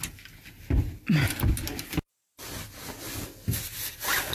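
Knocks and thuds of a wooden camper bathroom door and its lever handle being handled and opened, with phone-handling noise. The sound cuts out completely for a moment near the middle.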